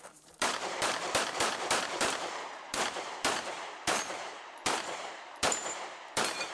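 Handgun fired in a string of about a dozen shots during a practical shooting stage: six quick shots roughly a third of a second apart, then six more at wider, uneven spacing as the shooter moves between targets.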